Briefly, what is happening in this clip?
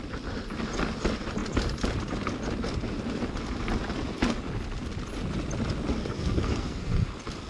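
Mountain bike descending a natural enduro singletrack: tyres rolling over dirt, roots and stones, with the bike rattling and knocking on frequent impacts.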